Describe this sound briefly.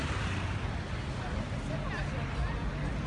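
A city bus's diesel engine running as the bus pulls in and turns, with passing car traffic.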